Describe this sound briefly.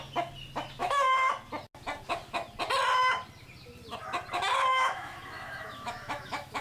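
Chickens clucking and calling on and off.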